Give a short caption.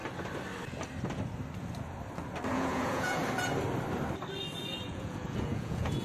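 Road traffic going past with a couple of short horn toots, over the sizzle of pakoras deep-frying in a wok of hot oil.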